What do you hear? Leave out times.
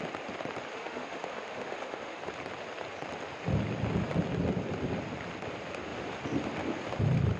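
Heavy rain falling steadily, an even hiss.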